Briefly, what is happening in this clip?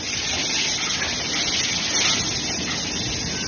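Laser pipe cutting machine running.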